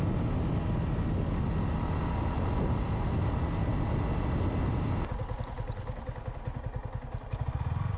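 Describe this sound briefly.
Motorcycle engine running on the move, with wind rushing over the microphone.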